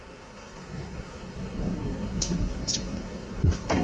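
Plastic wrap being cut and peeled off a cardboard game box: faint rustling from about a second in, with a few sharp clicks in the second half.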